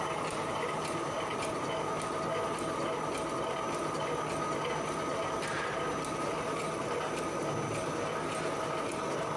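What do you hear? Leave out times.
Electric wire mesh welding machine running: a steady mechanical clatter of gears and feed mechanism with a regular clicking over a constant hum, as wire is welded into mesh and wound onto the roll.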